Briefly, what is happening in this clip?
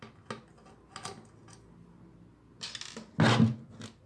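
Scattered clicks, taps and small metallic clinks of a screwdriver working the screws out of an M-Audio M-Track Plus audio interface's case, with the loose screws set down on the desk.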